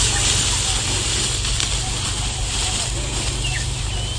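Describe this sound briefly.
Footsteps and a sack brushing through dry rice stubble, a steady rustling hiss that fades as the walker moves away.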